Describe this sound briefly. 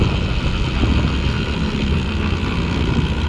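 Sport motorcycle engine idling steadily with a slight waver in pitch.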